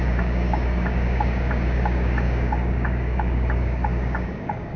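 Low drone of a Scania R440's 13-litre DC13 engine heard inside the truck cab, with a light regular ticking about three times a second. The engine drone drops away about four and a half seconds in.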